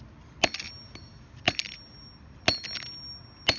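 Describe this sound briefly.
Claw hammer striking a cracked Samsung Galaxy S3 smartphone on concrete.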